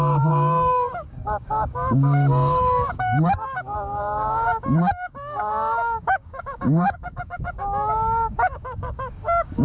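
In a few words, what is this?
goose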